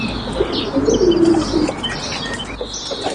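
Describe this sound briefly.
Domestic pigeons cooing in a loft, with higher chirping calls and short clicks and wing flaps.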